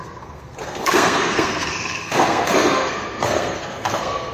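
Badminton rally: a run of sharp thuds about a second apart, racket strikes on the shuttlecock and players' footfalls, each ringing on in the hall.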